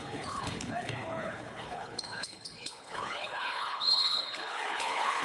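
Basketball game in a gym: a ball bouncing on the hardwood and shouting voices from players and crowd, with a short referee's whistle blast about four seconds in.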